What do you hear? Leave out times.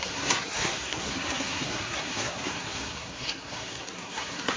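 Wind buffeting the microphone over the sea, with water lapping.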